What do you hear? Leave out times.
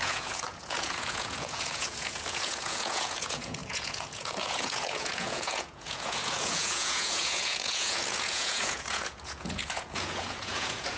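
Plastic crash-wrap film being peeled off a boat hull and bunched up, crinkling and rustling in irregular bursts.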